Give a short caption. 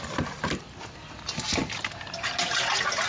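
Water pouring and splashing in several bursts as a whole fish is rubbed with salt and rinsed in a metal bowl, with a few sharp knocks of the bowl between.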